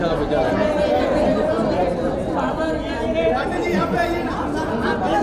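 Overlapping chatter of many voices: photographers calling out to people posing on a press wall, in a large echoing hall.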